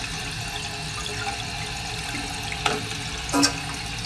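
Toilet tank's fill valve running with the supply left on, water hissing and trickling steadily into the open tank. Two small knocks about two and a half seconds in as the new rubber flapper is pushed onto the overflow tube's pegs.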